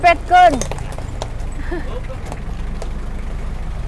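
Mitsubishi Colt pickup truck's engine idling steadily, with a few light knocks over it.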